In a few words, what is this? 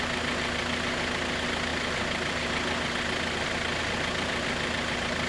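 crossing bell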